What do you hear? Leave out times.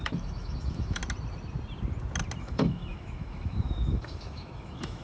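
Wind rumbling on the microphone, with a few sharp clicks and taps of a hand tool on the plastic cowl cover as its 8 mm bolts are undone.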